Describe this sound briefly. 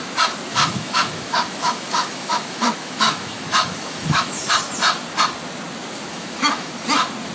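Egyptian geese honking.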